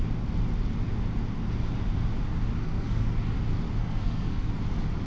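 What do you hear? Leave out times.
Steady low droning hum of a cruise ship's machinery, with an even hiss over it.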